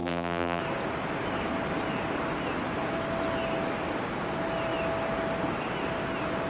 Rue Devant les Grands Moulins, Malmedy, Belgique - Morning ambience
Drone from the air conditionning system, water drops and a few birds.
Tech Note : Sony PCM-D100 internal microphones, wide position.